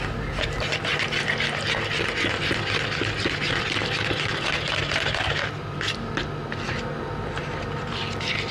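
Metal spoon stirring and mashing thick yogurt in its tub, with quick soft clicks and scrapes of the spoon against the container; the stirring stops just under five and a half seconds in.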